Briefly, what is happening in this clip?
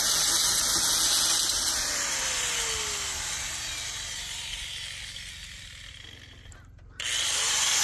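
Angle grinder cutting the wire mesh of a nesting box.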